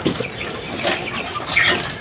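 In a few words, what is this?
cricket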